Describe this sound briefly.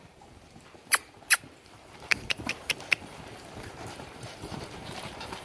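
Hooves of several saddled horses or mules moving at a trot and lope over the soft sand of an arena floor, heard as low, muffled footfalls and scuffing.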